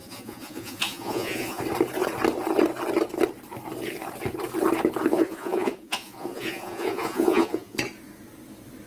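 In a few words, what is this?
spatula stirring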